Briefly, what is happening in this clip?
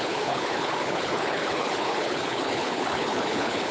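Mountain river running over rapids: a steady, even rush of water.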